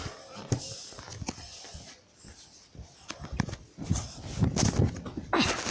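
Rustling and scattered knocks of a phone being handled close to its microphone, with a sharp thump about four and a half seconds in and a burst of rustling near the end.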